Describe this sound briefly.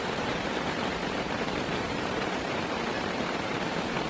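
Heavy, steady rain falling on a tarp overhead and on the wet forest floor, an even hiss throughout.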